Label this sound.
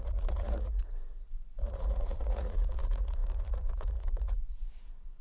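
mic scratching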